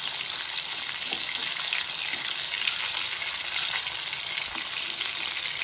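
Pieces of dried salted ribbon fish sizzling steadily in shallow oil over a medium flame, with a few light clicks as a metal spatula turns them.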